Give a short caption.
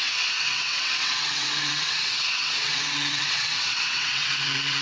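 Electric angle grinder fitted with a rubber-backed sanding disc running steadily, sanding the flat face of a wooden door frame: a continuous motor whine over the scrape of the abrasive on the wood.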